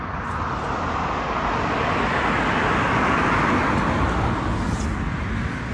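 A car passing on the street: its road noise swells, peaks about three seconds in, and fades away.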